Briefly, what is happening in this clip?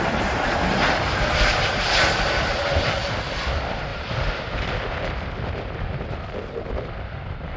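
Boeing 787 jet airliner's twin turbofan engines at take-off thrust during the take-off roll.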